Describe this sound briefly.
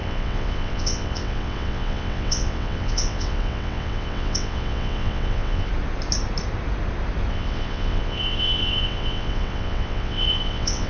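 Computer mouse buttons clicking now and then, sometimes singly and sometimes in quick pairs or triples, over a faint low hum.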